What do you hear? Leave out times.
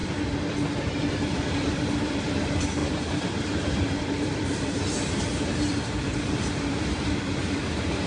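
Freight train of open hopper cars rolling past close by, a loud, steady rumble and clatter of steel wheels on rail. A steady low tone runs through it.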